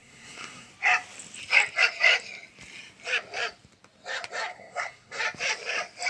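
Dog barking in quick runs of short barks, played through a tablet's small speaker.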